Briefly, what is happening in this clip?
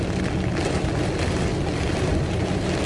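Heavy rain pouring steadily over a low hum.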